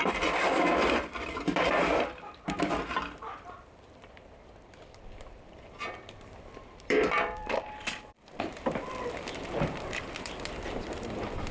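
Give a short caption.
Metal clanking and scraping from a charcoal barbecue's revolving skewer wheel and grill as they are handled.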